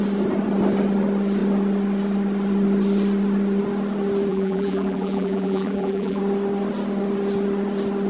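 Steady machine hum with a faint hiss pulsing about twice a second, and a single knock shortly after the start.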